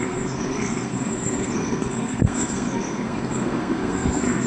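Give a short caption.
Small songbirds chirping and twittering in short high notes, faint and continuous, from a garden-bird video playing through computer speakers.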